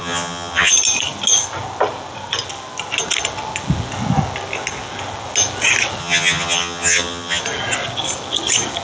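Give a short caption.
A propane hose fitting being hand-threaded onto a distribution post: a string of small, irregular clicks and scrapes.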